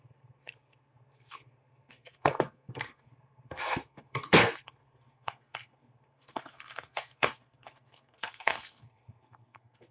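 Hockey card packs being handled and a wrapped pack worked open by hand: irregular crinkles, rustles and light taps, loudest near the middle. A faint steady low hum runs underneath.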